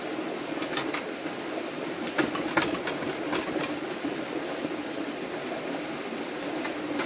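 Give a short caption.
A knife chopping into a bamboo pole to split it into strips.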